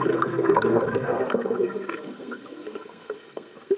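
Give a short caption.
Scuba diver's exhaled breath bubbling out of the regulator.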